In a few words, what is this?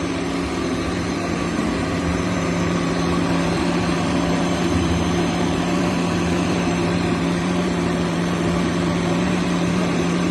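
blender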